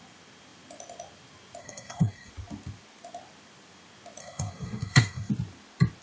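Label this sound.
computer keyboard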